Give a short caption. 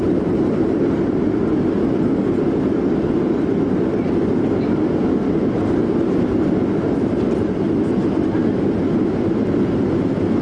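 Cabin noise in a Boeing 737-700 with CFM56 engines as it lands: a steady, loud mix of engine and airflow noise.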